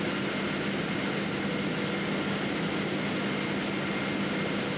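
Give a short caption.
Steady airliner cabin noise inside a Boeing 777-200ER taxiing after landing: an even rush of cabin air with a low hum and faint steady whining tones.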